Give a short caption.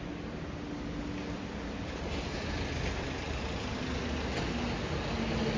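Road traffic with a city bus passing close by.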